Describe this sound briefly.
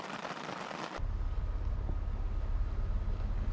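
Steady rain pattering on a tarp overhead, an even hiss.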